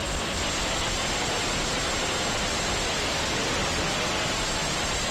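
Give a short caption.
Loud, steady static hiss from the audio channel of an analog FPV video link on an Eachine Racer 250 quadcopter, with a faint wavering whine under it.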